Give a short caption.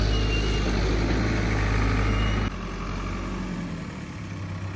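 Backhoe loader's diesel engine working under load. Its revs swell and drop back again and again.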